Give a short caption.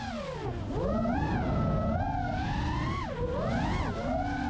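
FPV drone's brushless motors whining, the pitch swooping down and up with the throttle.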